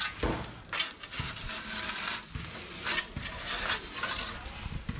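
Perforated metal pizza peel scraping over the stone of a gas pizza oven as a pizza is slid onto it and pulled out, with irregular scrapes and a few sharp knocks, the strongest about half a second in.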